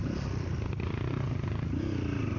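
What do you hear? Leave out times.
Dirt bike engine running while ridden off-road, its pitch rising and falling constantly as the throttle opens and closes.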